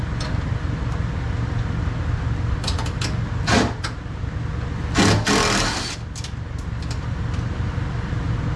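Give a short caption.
Metal clicks, clinks and short rattling scrapes of a wrench on bolts and the window regulator inside a pickup's door shell.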